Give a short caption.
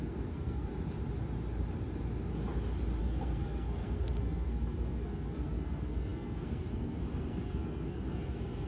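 Hankyu 9000-series electric train pulling away and gathering speed, heard from inside the car: a steady low rumble of the running gear.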